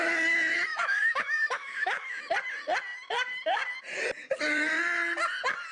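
A person laughing hard: a drawn-out note, then a run of short repeated laughs about three a second, then another drawn-out note near the end.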